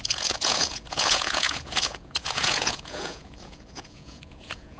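Crinkling and rustling of a foil trading-card pack wrapper and cards being handled, in irregular bursts that are busiest in the first three seconds.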